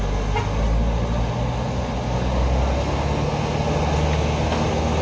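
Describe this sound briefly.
Diesel engine of a yellow light dump truck pulling up a steep climb, growing louder as it draws near and passes close by.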